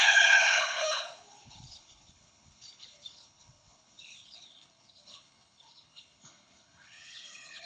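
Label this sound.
rooster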